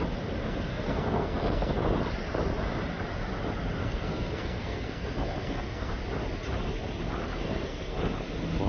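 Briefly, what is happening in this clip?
Steady wind buffeting the microphone on a ferry's open deck, over the low, even running of the ship's engines.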